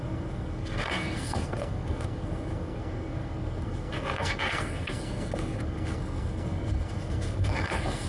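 Paper pages of a photo book being turned, rustling three times with short pauses in between.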